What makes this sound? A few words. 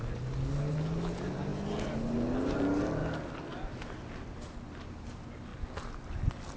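vehicle engine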